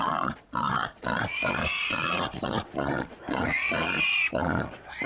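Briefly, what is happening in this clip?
Wild hog squeals and grunts: a run of short grunting calls broken by three longer, high squeals that rise and fall in pitch.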